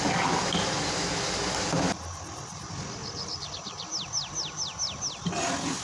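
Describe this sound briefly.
A metal ladle is stirred through milk in an aluminium pan, with a steady hiss and a couple of clinks.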